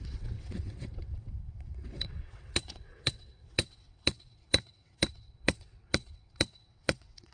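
A steel rock hammer striking rock in a steady series of about thirteen sharp blows, roughly two a second, each with a brief metallic ring. The blows start about one and a half seconds in and stop near the end.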